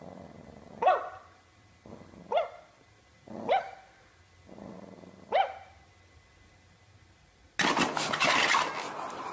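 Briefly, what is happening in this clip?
Dog barking.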